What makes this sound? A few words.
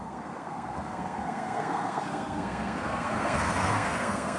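truck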